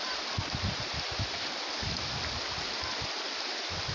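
Rain-swollen muddy water rushing steadily over a stony riverbed, an even, continuous rush. Low rumbling buffets come and go beneath it, about half a second in and again near the end.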